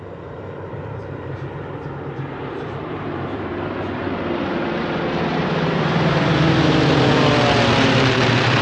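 Piston-engined warbirds flying by, the propeller-engine drone swelling steadily as they approach and its pitch dropping slightly in the last few seconds as they pass.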